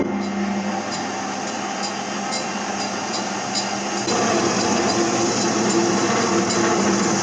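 MetalMaster MML 2870 MV lathe-mill switched on with a click, its spindle running steadily with the chuck and workpiece turning. It gets louder about halfway through.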